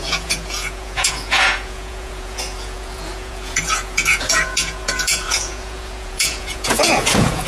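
A red squirrel on wooden deck boards, making light, irregular clicks and taps in scattered clusters, with a faint steady hum underneath.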